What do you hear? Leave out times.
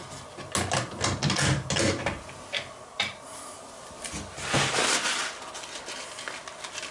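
Hands working on a PC case.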